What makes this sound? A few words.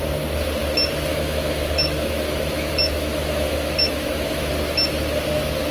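scooter beeper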